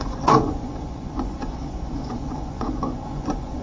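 Handling noises from a plastic diagnostic interface and its cables on a desk: one sharp knock about half a second in, then a few faint scattered ticks.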